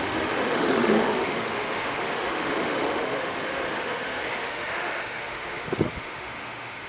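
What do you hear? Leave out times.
Metro-North diesel-hauled push-pull train passing close by the platform.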